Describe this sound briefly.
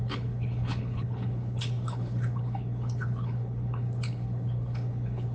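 Close-miked chewing and mouth sounds of someone eating steamed black mussels and rice by hand, with scattered sharp clicks and a low steady hum beneath.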